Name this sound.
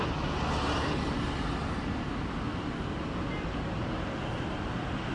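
traffic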